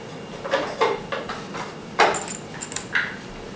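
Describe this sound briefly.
Small plastic Lego pieces clicking and tapping: a scattering of light, irregular clicks as tiny parts are picked up and pressed onto a plate.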